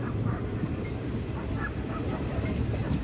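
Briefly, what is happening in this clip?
Passenger train running along the track, heard from on board at an open window: a steady low rumble of wheels on rail.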